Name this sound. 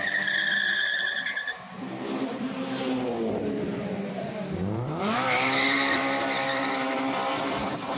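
car engine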